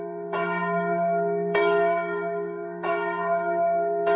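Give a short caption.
Large cast-steel church bell swinging full circle and ringing up close in the belfry.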